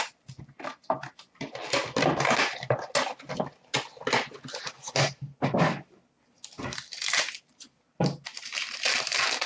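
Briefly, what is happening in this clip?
A cardboard hobby box being opened and hockey card packs unwrapped by hand. The wrappers tear and rustle in irregular bursts.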